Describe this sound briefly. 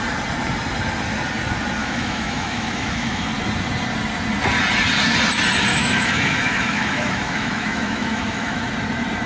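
LMS Black 5 two-cylinder 4-6-0 steam locomotive moving slowly past at close range, giving a steady low rumble and hiss.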